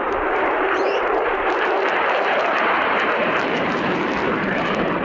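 Fighter jet's engine as it flies past overhead: a loud, steady rushing noise, its low rumble growing stronger about three and a half seconds in.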